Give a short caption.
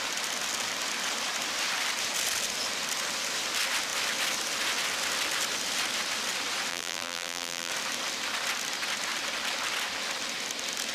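Steady rushing hiss of wind and road noise on a bike-mounted camera on a road bike at speed.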